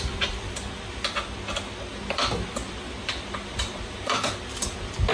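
Scattered light clicks and taps of hands handling the plastic and metal parts of a large-scale RC truck, irregular at roughly one every half second to second, with a louder rustling clatter about five seconds in.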